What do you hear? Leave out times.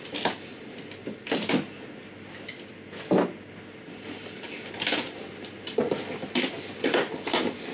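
A large cardboard box being opened by hand.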